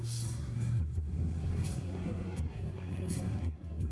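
1964 Chevrolet Impala SS cruising on the road, its engine rumble and road noise heard from inside the cabin.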